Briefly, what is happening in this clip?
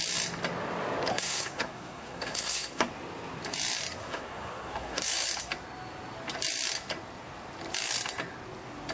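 Ratchet wrench clicking as it turns a thread tap by hand into an aluminium BMW motorcycle cylinder head to cut a spark plug thread.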